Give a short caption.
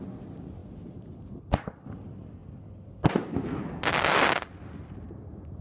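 A volley of 60-gram canister aerial firework shells being fired and bursting: about a dozen sharp bangs at uneven intervals, each trailing off in a rumbling echo.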